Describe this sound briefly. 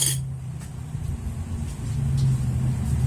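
A steady low hum.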